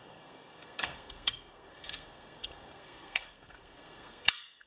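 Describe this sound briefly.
Irregular small metallic clicks and taps of needle-nose pliers and small parts being worked inside a chainsaw's flywheel and points housing.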